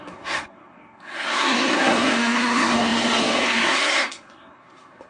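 An electric power tool's motor runs for about three seconds with a steady whine, starting and stopping abruptly, while plywood subfloor pieces are cut and trimmed to fit. A single knock comes just before it.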